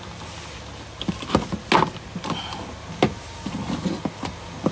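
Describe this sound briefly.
Scattered small clicks, scrapes and knocks of hand work as insulation is stripped off the thin pump wires.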